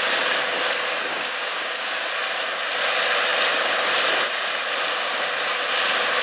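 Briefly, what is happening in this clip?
International 1460 Axial-Flow combine running steadily while harvesting soybeans, with an even engine hum.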